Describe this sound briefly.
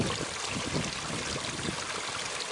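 Running water flowing and trickling steadily, a continuous rushing hiss with no break.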